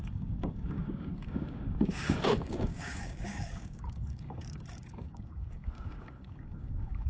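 Sounds of a fight with a large fish from a kayak on a spinning rod: a steady low wind-and-water rumble with scattered clicks, and a louder rushing burst about one and a half seconds in.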